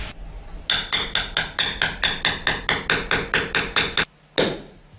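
Rapid, even taps of a mallet on a metal leather-tooling stamp, about five a second for some three seconds, then one last tap, as a pattern is struck into the leather.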